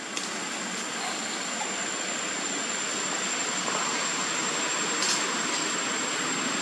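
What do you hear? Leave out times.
Steady outdoor background noise.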